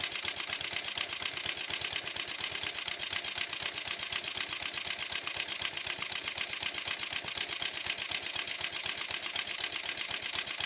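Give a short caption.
Suffolk Iron Foundry 75G14 four-stroke single-cylinder side-valve petrol engine on a Suffolk Colt lawnmower, running steadily with an even, rapid firing beat through a replacement exhaust.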